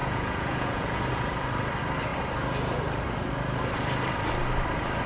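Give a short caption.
Steady drone of road-works machinery engines running in a city street.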